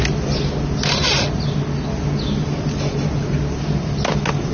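Handling noise of a cordless drill/driver at a scooter's belt drive: a brief rustle about a second in, then two sharp clicks close together near the end, over a steady low hum.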